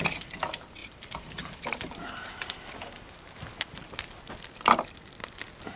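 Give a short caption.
Split wooden kindling sticks clattering and knocking as they are handled and laid onto a newly lit campfire, which crackles.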